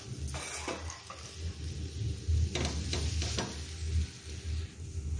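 Stuffed flatbread being handled and turned on a hot tawa over a gas burner. There is a sharp knock at the start, then light taps and scrapes, over a faint steady sizzle.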